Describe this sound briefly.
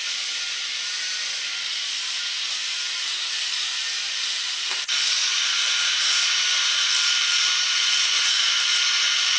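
K'nex toy motor running the model miter saw's blade and gearing.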